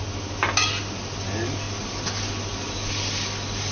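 Courgette ribbons sizzling in hot olive oil in a frying pan as they are turned with metal tongs, a quick sauté. There is a sharp clink of the tongs on the pan just under a second in and a lighter one about two seconds later.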